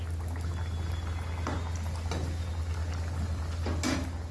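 A dal puri deep-frying in hot oil in a kadhai: the oil bubbling and crackling steadily, with a few sharp clicks, the loudest about four seconds in. A steady low hum runs underneath.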